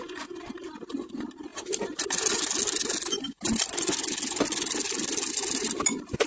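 Ratchet wrench spun rapidly while tightening the mounting bolts of a new power steering pump: two runs of fast rasping clicks, about a second and then about two seconds long, followed by a single sharp metallic click.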